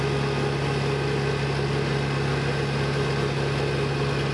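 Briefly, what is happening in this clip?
An engine running steadily at idle: a constant low drone that holds the same speed throughout, with no revving or cutting.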